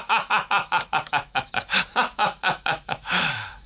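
A man laughing heartily: a long run of quick "ha-ha" bursts, about five a second, each dropping in pitch, trailing off into a breathy exhale after about three seconds.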